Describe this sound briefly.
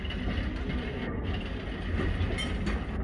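Heritage electric tram running along its track, heard from aboard its open end platform.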